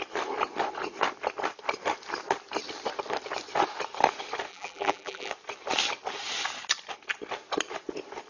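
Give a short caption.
A person chewing a large mouthful of food close to the microphone: a continuous run of wet smacks and small clicks from the mouth.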